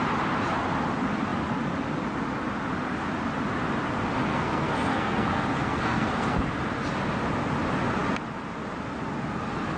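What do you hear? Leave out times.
Road traffic noise.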